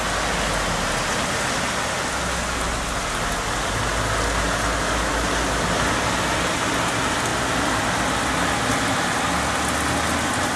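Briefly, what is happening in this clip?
Heavy thunderstorm rain falling steadily.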